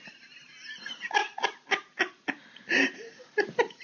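A person laughing in short, choppy bursts, starting about a second in.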